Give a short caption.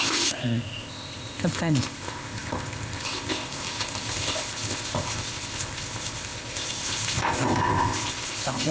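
Onions and ginger-garlic paste sizzling in hot oil in a pressure cooker, stirred with a ladle that clicks and scrapes against the pot.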